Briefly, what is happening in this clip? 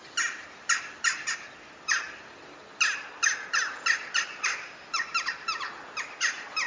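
Western jackdaws calling.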